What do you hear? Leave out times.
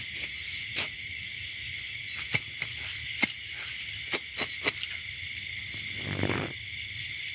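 A steady, high-pitched chorus of night insects. Scattered sharp clicks sound over it.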